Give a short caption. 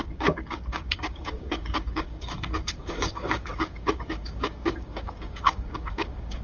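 A person eating.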